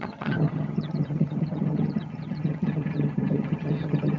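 Small delivery van's engine starting about a quarter of a second in, then running at a steady idle with a pulsing chug.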